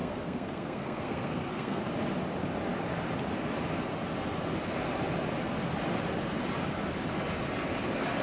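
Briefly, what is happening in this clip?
Rough sea and breaking surf with wind on the microphone: a steady, full rush of water noise.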